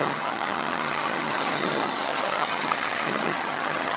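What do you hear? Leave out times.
Road traffic: cars driving past close by on a city avenue, a steady rush of tyre and engine noise with wind on the microphone.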